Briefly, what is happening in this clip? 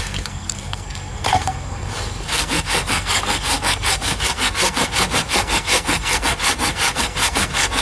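Hand saw cutting through wood in quick, even back-and-forth strokes.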